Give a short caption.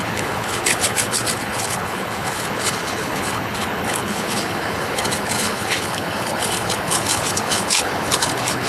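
A knife blade cutting through a piece of cardboard in short, irregular strokes, scratching and clicking as it works through the board.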